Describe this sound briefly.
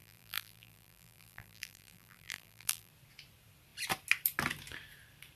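Light, scattered clicks and rustles of packaging and USB-C earphones being handled and taken out of a phone box.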